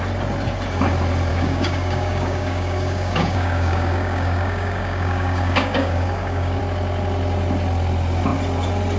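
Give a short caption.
Kato HD250 crawler excavator's diesel engine running steadily under work, with a handful of sharp knocks and clatters as the bucket dumps soil and stones into a tractor trolley.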